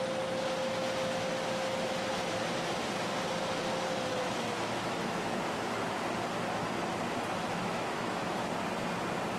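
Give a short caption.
Steady loud rushing of a standing MARC bilevel commuter train's rooftop air-conditioning and ventilation fans.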